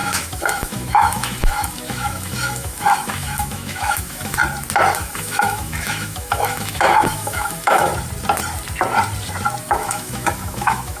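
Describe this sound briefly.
Wooden spatula stirring and scraping onion, dried red chillies, garlic and whole spices as they dry-roast in a hot non-stick frying pan.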